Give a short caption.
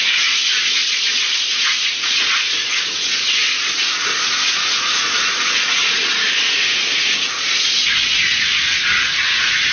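Handheld shower head on its most powerful few-jet setting, spraying water hard onto horizontal window blinds.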